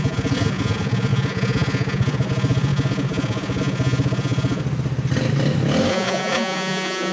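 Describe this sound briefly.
Honda 67 motorcycle's small single-cylinder four-stroke engine idling with a fast, even putter.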